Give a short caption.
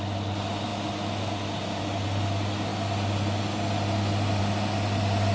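Dump truck's diesel engine pulling slowly up a steep climb, a steady low drone that grows louder as the truck draws near.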